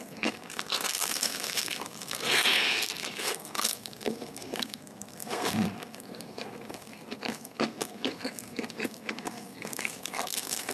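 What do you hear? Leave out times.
Close-miked eating of crispy Korean market-style fried chicken: repeated crunching bites and chewing of the battered skin.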